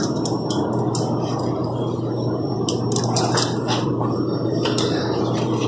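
Steady low background hum with scattered light crinkles and ticks from aluminium foil on a baking tray being handled; no hammer blows.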